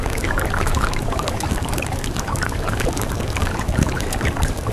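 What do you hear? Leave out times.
Steady, unbroken sound of running, pouring water, used as the cover track of a subliminal audio.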